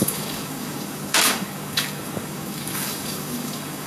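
Half a lemon squeezed by hand over a food processor bowl: a few soft squelches and juice drips, the loudest a short wet squelch about one and a half seconds in.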